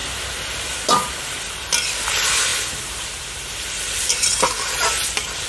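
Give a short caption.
A watery curry sizzling and simmering in a metal kadai.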